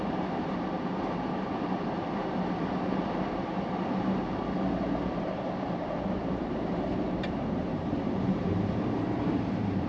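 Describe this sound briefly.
Steady vehicle engine drone and road traffic noise while driving through city streets.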